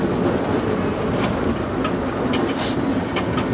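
Small amusement-park ride train running on its narrow-gauge track into a covered station: a steady rumble of wheels and running gear, with a few scattered sharp clicks in the second half.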